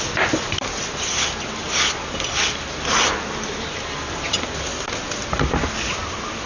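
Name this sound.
knife scraping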